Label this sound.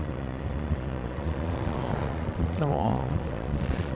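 motorcycle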